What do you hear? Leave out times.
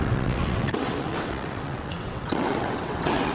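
Table tennis ball clicking sharply against the table and bats, over steady background noise.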